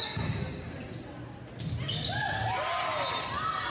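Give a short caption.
Volleyball being hit during a rally in a gymnasium: a handful of sharp thumps of the ball.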